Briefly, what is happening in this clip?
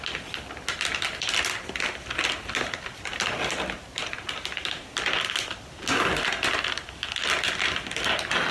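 Plastic gallon zip-top bag crinkling and rustling in quick, irregular crackles as a painted canvas is worked into it by hand.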